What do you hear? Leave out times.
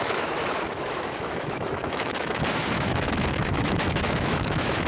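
Wind buffeting the microphone of a small open boat under way: a steady rushing noise.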